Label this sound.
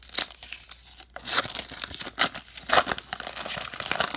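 card pack wrapper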